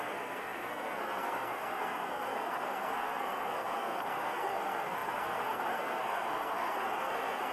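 Steady crowd noise: a large audience's mingled voices blending into an even rumble, with no single voice standing out.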